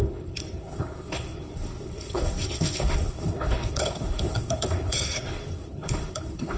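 Fork clinking and scraping on a plate of pasta while eating, a scatter of sharp clinks with the loudest two just after the start and another about five seconds in.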